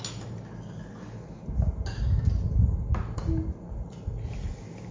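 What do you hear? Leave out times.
Metal spoons and forks clinking and scraping against dinner plates and a bowl in scattered clicks.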